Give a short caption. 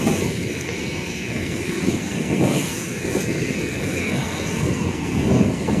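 A rice combine harvester runs steadily nearby as a low engine drone, with wind on the microphone and faint voices. Late on there is one short, sharp, high cry, the loudest moment.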